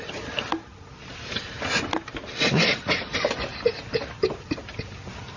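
Close-up chewing and lip-smacking of a man eating a snack, wet mouth noises coming in short bursts, with a couple of sharp clicks.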